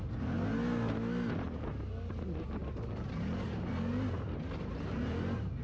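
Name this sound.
UTV engine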